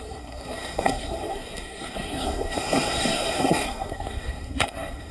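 Shallow stream water running, with irregular rustles and knocks as the angler moves while playing a hooked trout, and one sharp click about five seconds in.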